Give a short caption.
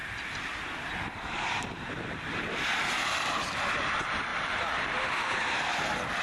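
Road traffic: cars and lorries passing one after another, their noise swelling and fading as each goes by, over a steady low rumble, with some wind on the microphone.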